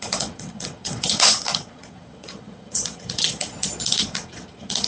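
Plastic clicks and rattles as a yellow plastic attachment is fitted and turned on a green plastic spinning top, with one loud sharp click about one and a half seconds in and a run of smaller clicks near the end.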